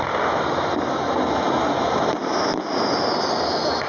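Fireworks display: four sharp bangs of aerial shells, two of them close together in the middle, over a continuous dense crackle and rumble of further bursts.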